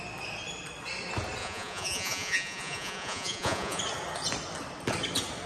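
Table tennis rally: the ball clicking sharply off the rackets and the table, about eight hits in under six seconds, echoing in a large hall.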